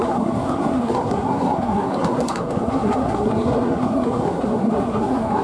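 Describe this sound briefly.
Narrow-gauge passenger train running along the track, a steady rumble with faint wheel clicks.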